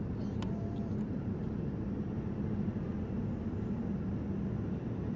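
Steady cabin noise inside a Boeing 787 Dreamliner in flight: the low rumble of airflow and engines. A faint click comes about half a second in.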